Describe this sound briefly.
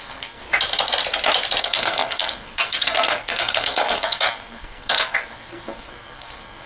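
Typing on a computer keyboard.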